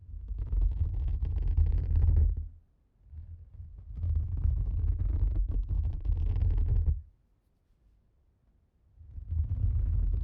Sound effects > Objects / House appliances
Fingernails on side of matterss 3x then 3x different direction
The mattress fabric has a bit of texture, the first 3 scrapes were done against the texture grooves and produce a louder more aggressive sound. The next 3 scrapes were done in the direction of the grooves and resulted in a smoother sound. You can also hear an artifact: Especially at the end of scrape #1, in scrape #3, scrape #4 and scrape #6 there is a bit of resonance that comes from the recorder. I used my Zoom H1, and that resonance is the same that appears on recorder handling noise, if I am holing the recorder in my and. This happened because the recorder was physically on top of the mattress and thus was able to 'couple' with this object. The vibrations on the mattress made the recorder plastic case resonate. I did not realize that at the time, and I decided to keep the recording nonetheless (as a happy accident).
rubbing, mattress, friction, scrapping, Dare2025-08, fingernails